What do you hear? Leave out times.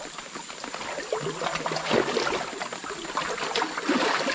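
Water in a shallow, muddy forest stream splashing and flowing, with irregular small splashes as someone wades through it.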